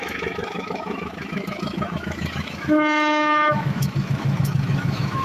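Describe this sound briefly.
Diesel-electric locomotive approaching and passing close, its engine and wheels on the rails growing louder.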